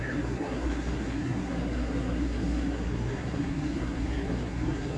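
Steady hum and low rumble from a stationary Taiwan Railway EMU3000 electric multiple unit standing at the platform with its doors open. A single constant tone runs through it.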